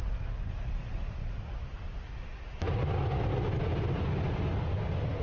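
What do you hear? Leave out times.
Wind buffeting the microphone over the low rumble of airliner engines.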